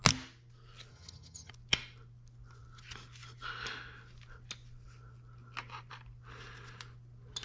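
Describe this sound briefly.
Metal clicks and knocks of tongue-and-groove pliers working on the timing chain of a Subaru FA20 engine: three sharp knocks.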